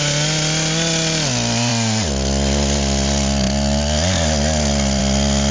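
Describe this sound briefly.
Two-stroke chainsaw cutting into the trunk of a standing tree.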